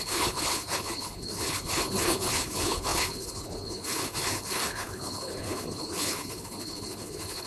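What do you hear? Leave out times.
Pencil lead scratching on paper in quick back-and-forth shading strokes, faint, in runs of many strokes broken by short pauses.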